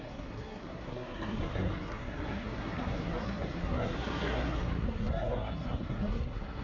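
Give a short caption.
Roadside street noise.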